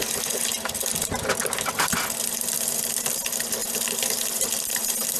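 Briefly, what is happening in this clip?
Plastic fork stirring powder and water in a plastic candy-kit tray: a fast, continuous patter of small scrapes and clicks as the tines sweep the wet mixture around the well.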